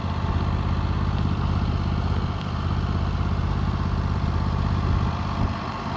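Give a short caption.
Engine of a Hustler 52-inch zero-turn riding mower running steadily, its level dipping briefly a few times.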